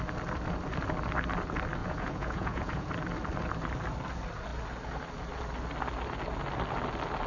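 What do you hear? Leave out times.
Water at a full rolling boil in a Russell Hobbs glass electric kettle: steady bubbling with dense crackling pops and a low rumble.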